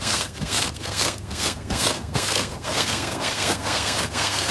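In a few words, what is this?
rug scratching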